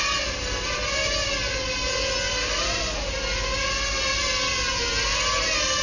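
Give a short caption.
Small quadcopter's propellers whirring, a steady whine whose pitch wavers up and down as the motors speed up and slow down.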